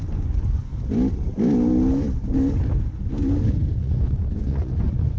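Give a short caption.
Dirt bike engine running on a trail ride, its note climbing and dropping several times as the throttle is worked, under heavy wind rumble on the microphone.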